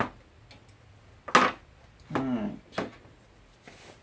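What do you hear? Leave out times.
Handling knocks on a wooden desk: a quick cluster of clicks.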